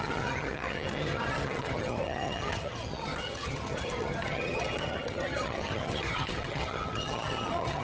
Brighton Beach, Playground, Brooklyn NY, USA - Walking On the Boardwalk Past Brighton Playground
On the boardwalk at Brighton Beach Seashore, Brooklyn, NY, walking past the Brighton Playground. Children playing on swings, young men playing basketball, people speaking Russian on the benches, children in strollers.